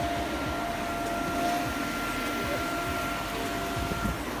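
Electric blower fan of an inflatable water slide running steadily, a constant whine over its air rush.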